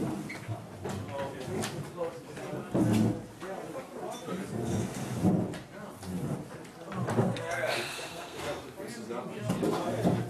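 Indistinct conversation: several people talking in a room, none of it clear enough to make out.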